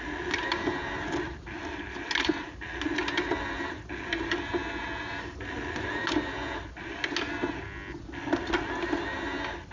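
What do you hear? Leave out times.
Battery-powered cat toy's small motor running steadily inside a plastic dome, moving a feather wand in and out of the dome's holes, with irregular plastic clicks and taps throughout.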